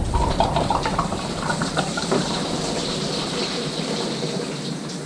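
Engine coolant gushing out of the opening as the old plastic thermostat housing comes off, splashing into a bucket. There are a few clicks of parts being handled in the first couple of seconds, and the flow slowly eases off.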